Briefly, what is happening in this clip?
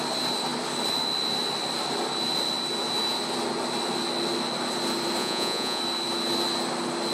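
Monolayer blown film extrusion line running: a steady machine noise with a constant high-pitched whine over it and a low hum.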